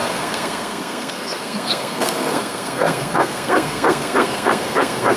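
Bellows of a bee smoker puffing smoke into an open beehive, about three puffs a second, starting about halfway through. Before that, honey bees hum around the open hive.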